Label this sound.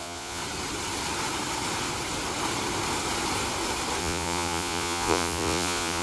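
rushing water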